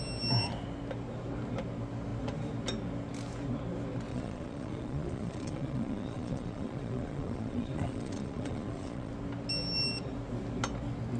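Flywheel bolts being tightened with a ratchet and a Snap-on torque wrench: scattered sharp metal clicks, and two short beeps about half a second in and again near the end, over a steady low hum.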